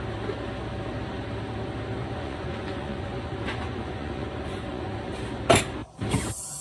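Steady hiss and low hum of chicken fajitas simmering in a skillet on the stove. About five and a half seconds in comes one sharp clatter of a pan being handled, after which the sound briefly drops out and returns as a brighter hiss.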